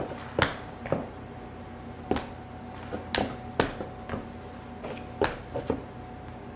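Heels of high-heeled sandals tapping on a wooden floor as the wearer steps about: a dozen or so sharp clicks at an uneven pace.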